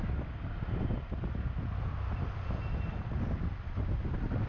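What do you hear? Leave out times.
Tuk-tuk (auto-rickshaw) engine running steadily as it drives along a town road, with wind and traffic noise on an exposed microphone.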